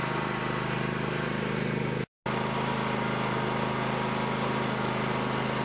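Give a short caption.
Riding lawn mower's engine running steadily at an even pitch.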